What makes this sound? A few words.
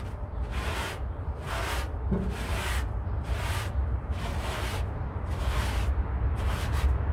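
rubbing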